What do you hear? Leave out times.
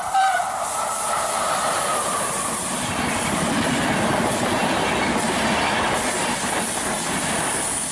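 Electric locomotive-hauled passenger train at a station.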